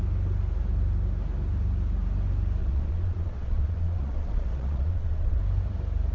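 Small passenger ferry's engine running with a steady low drone while underway. Water rushes along the hull, and wind buffets the microphone.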